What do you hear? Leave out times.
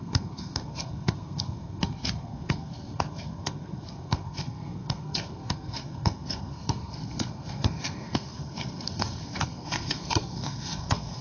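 A football being juggled.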